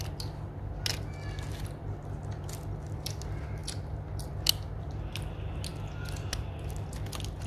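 Scattered small plastic clicks and crinkles as fingers work the cover of a Manitou fork remote lockout lever and the bubble wrap it is held over, with one sharper click about four and a half seconds in. A steady low hum lies underneath.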